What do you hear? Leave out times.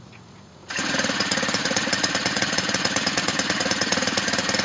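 O.S. GF40 40cc single-cylinder four-stroke gasoline model-aircraft engine, turning an 18x8 propeller on a thrust-test stand.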